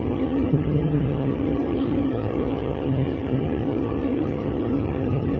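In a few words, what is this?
hum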